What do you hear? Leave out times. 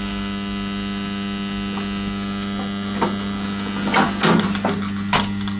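Steady mains-frequency hum from a running Peerless Magnarc carbon arc lamp, its arc lit.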